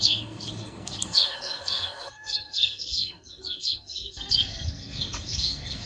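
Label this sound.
hand sanding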